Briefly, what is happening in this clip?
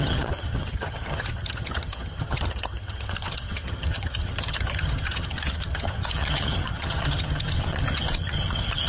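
Windsurfer planing fast through a hail squall: steady wind rush on the microphone and the board hissing and slapping over chop, with a dense crackle of small ticks and knocks. A steady high whistle comes and goes.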